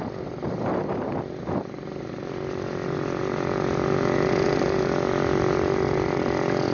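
Motorcycle engine running as the bike rides along, growing louder about one and a half seconds in and then holding a steady note.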